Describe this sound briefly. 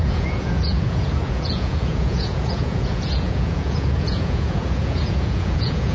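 A motorboat engine runs with a low, pulsing hum under birds chirping.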